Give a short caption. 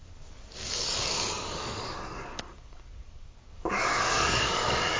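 A man breathing deeply and audibly through a stretching exercise.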